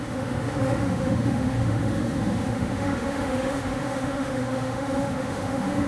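Many honeybees buzzing around and on an open pitaya flower as they forage: a steady, strong hum.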